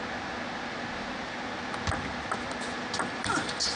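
A plastic table tennis ball clicking off the rackets and the table in a quick rally: about five sharp ticks in the second half, a few tenths of a second apart, after a steady low background hum.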